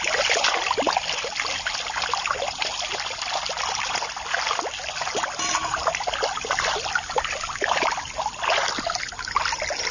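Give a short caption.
Shallow river water splashing and sloshing as a crowd of fish thrash at the surface, a steady run of many small splashes.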